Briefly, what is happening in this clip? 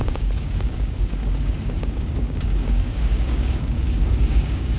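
Heavy rain drumming on a car's roof and windshield, heard from inside the cabin.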